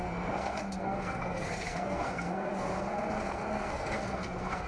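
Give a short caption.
Rally car engine at high revs, heard from inside the cabin. The note climbs and drops repeatedly with gear changes and lifts.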